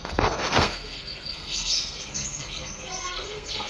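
Small cage birds chirping over and over in short, high calls, with a brief loud rustle about half a second in.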